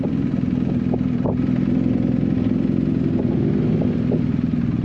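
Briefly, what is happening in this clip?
Motorcycle engine running on the move.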